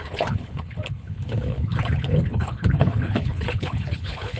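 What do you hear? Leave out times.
Water slapping and splashing against the hull of a small wooden outrigger boat, with scattered knocks and clatter of fishing line and gear being handled in the boat.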